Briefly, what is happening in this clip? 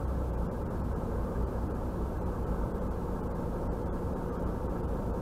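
Muffled, steady low rumble inside a lorry's cab while it stands in traffic: the diesel engine idling.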